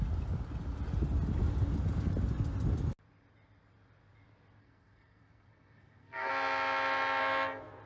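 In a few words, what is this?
train horn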